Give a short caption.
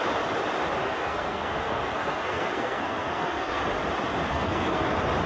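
Ocean surf breaking and washing up a sandy beach.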